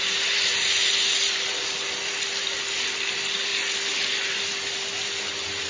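Masala-coated fish steaks sizzling in shallow oil in a frying pan on a low flame: a steady hiss that swells briefly about a second in as the pieces are turned with a spoon. A faint steady hum runs under it.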